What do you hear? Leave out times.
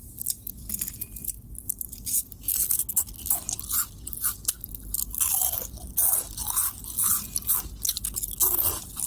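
Close-miked crunching and chewing of cheese-coated puffed corn snacks: many crisp, irregular crackles bite after bite, with short pauses between mouthfuls.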